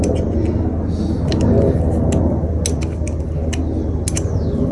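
Scattered light metallic clicks of a small wrench on a motorcycle's coolant drain bolt as the bolt is refitted, over a steady low hum.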